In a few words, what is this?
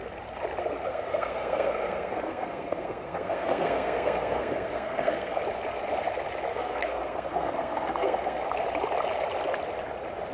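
waves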